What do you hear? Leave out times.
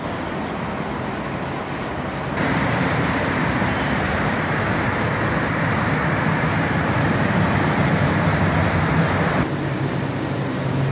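Road traffic heard from high above, a steady rumble and hiss of passing vehicles.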